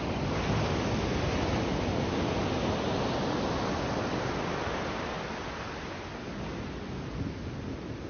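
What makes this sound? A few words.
ocean waves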